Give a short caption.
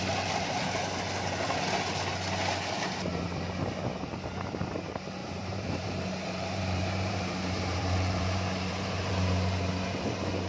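Rice combine harvester's diesel engine running steadily under load while it cuts and threshes standing rice.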